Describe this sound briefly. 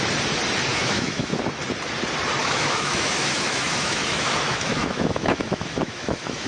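A torrential rainstorm: heavy rain pouring down and strong wind blowing, with gusts buffeting the microphone.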